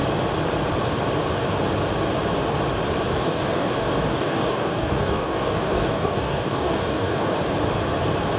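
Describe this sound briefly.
Steady rushing of a large waterfall, with rain falling.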